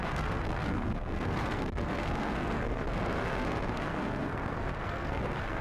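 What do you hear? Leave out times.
Airflow rushing and buffeting over the camera microphone on a hang glider's upright in flight: a loud, steady wind roar with no speech or engine tone.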